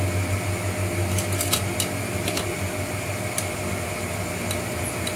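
Small plastic clicks and taps as RC truck fender liners and chassis parts are handled and fitted together: a cluster of clicks about one to two seconds in, then three single ticks. A steady fan-like hum runs underneath.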